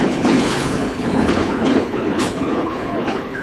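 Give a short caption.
Red passenger train carriages rolling past, their wheels clicking over the rail joints in a repeated clickety-clack.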